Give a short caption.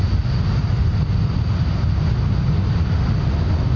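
Four Lycoming ALF 502 turbofans of a BAe 146-200 spooling up to take-off power.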